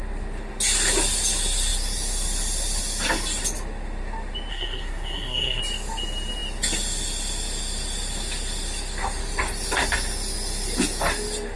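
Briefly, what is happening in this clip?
Solaris Urbino 10,5 city bus heard from inside the passenger cabin: a steady low engine and running rumble.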